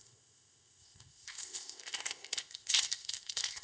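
Foil Pokémon booster pack wrapper crinkling in the hands and being torn open at the top, a dense run of crackles starting about one and a half seconds in.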